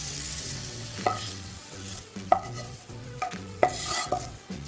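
Spatula scraping and clinking against a pan as a hot tadka of fried green chillies, onion and tomato is tipped onto chana masala, with a light sizzle; a few sharp clinks ring out over the scraping.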